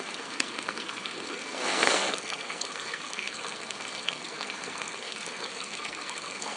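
A stream trickling faintly and steadily, with a brief louder whoosh about one and a half seconds in.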